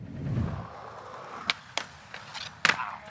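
A skateboard makes a low rumble over concrete, then its board clacks sharply several times against hard surfaces, loudest a little after two and a half seconds in. A person laughs at the very end.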